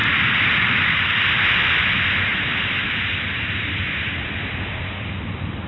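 A loud, steady hiss that slowly fades over the last few seconds.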